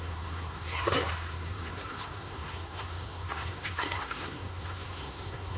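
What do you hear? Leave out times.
Hands and legs sloshing and splashing in shallow muddy water as someone gropes for fish in the mud, with a few short splashes spread through, over a faint steady low hum.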